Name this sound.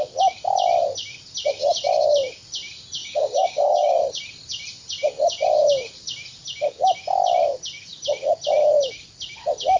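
dove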